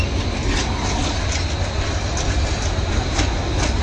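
Passenger train coaches rolling past on the track: a steady low rumble, with the wheels clacking over the rail joints again and again, often in quick pairs.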